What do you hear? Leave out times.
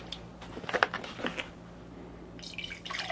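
Water poured from a plastic gallon jug into a glass pitcher on a scale. It comes in a few short splashes and drips rather than a steady stream.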